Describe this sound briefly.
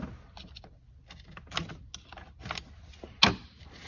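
Hand-work on a car engine's oil filter housing as it is worked loose and lifted out: scattered light clicks, knocks and rattles of plastic and metal parts.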